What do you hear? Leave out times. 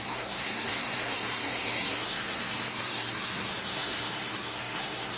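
Model electric locomotive and tank wagons running on the layout's track.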